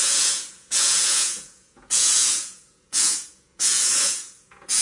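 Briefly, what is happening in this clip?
Sauber Brilliance steam cleaner hissing as it jets steam.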